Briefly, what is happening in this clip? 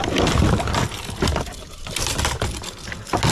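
Irregular splashing and dripping of water around a fishing kayak, with scattered knocks and small rattles as gear is handled.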